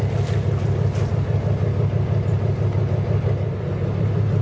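Fishing boat's engine running steadily, a low hum, with a light click near the end.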